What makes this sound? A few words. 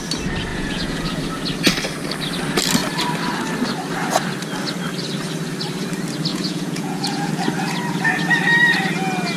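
rooster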